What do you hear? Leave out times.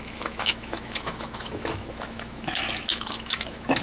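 Close-miked eating: chewing and crunching food, with light clicks of chopsticks and a spoon against the dishes.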